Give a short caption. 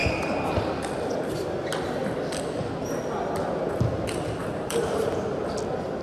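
Rally sounds of a doubles table tennis point: a plastic ball clicking off bats and the table at irregular intervals, with a few short shoe squeaks on the court floor, over the murmur of a large hall.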